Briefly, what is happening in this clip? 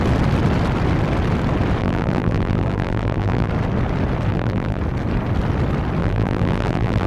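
1992 Kawasaki Zephyr 550's air-cooled inline-four engine running as the motorcycle rides and picks up speed, mixed with wind rushing over the microphone.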